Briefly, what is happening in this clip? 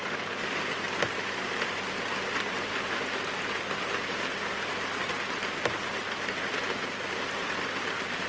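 Heavy rain falling steadily: a dense, even hiss.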